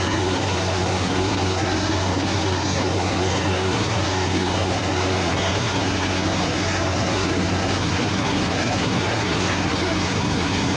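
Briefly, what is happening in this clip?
Kubota DC35 rice combine harvester running steadily as it cuts and threshes rice.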